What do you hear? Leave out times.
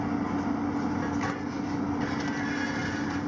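Diesel engines of a JCB and a Hitachi demolition excavator running under load with a steady drone. Scattered clatter and crunching of concrete and metal debris comes as the demolition grabs work the rubble.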